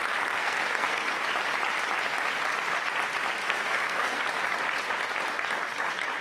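Audience applauding steadily in a hall, the clapping thinning out near the end.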